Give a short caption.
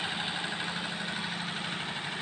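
Ashok Leyland diesel generator set running steadily.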